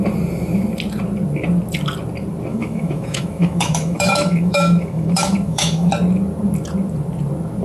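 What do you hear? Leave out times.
A person chewing a mouthful of cooked mixed vegetables (green beans, corn and carrots), with scattered clicks of a fork against the plate.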